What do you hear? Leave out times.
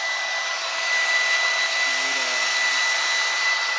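Hand-held hair dryer blowing steadily: a constant rush of air with a steady high whine from its motor.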